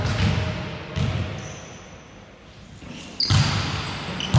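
Volleyball being hit and bouncing during play: several dull thuds in the first second and a half, a lull, then two louder hits about three and a half and four and a half seconds in, with thin high squeaks after the later hits.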